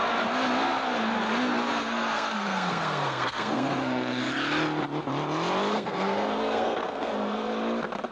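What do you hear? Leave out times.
Lancia Delta Group A rally cars' turbocharged two-litre four-cylinder engines at full throttle on a stage. The engine note rises and falls again and again as the cars rev and lift.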